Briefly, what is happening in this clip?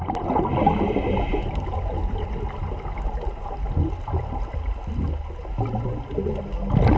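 Underwater sound picked up by a submerged camera.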